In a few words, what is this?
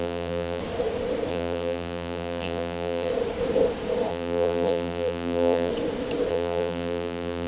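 water fountain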